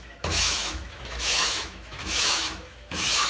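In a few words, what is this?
brush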